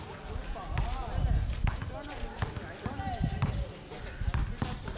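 Basketball bouncing on a hard court, a sharp thud at irregular intervals of about a second, with people's voices in the background.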